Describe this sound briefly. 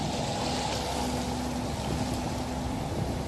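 Traffic driving through deep floodwater: a steady engine hum over a rushing wash of churned water.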